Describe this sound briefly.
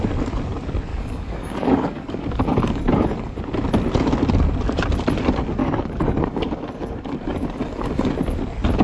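Privateer 161 mountain bike rolling fast down a rooty dirt singletrack: tyres on dirt with a constant rattle of the bike and a busy run of knocks as the wheels go over roots and bumps.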